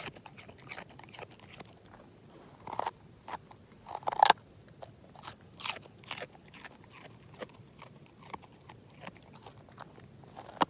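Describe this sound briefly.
An English setter chewing and crunching on a raw carrot: irregular bites and crunches with short pauses between them.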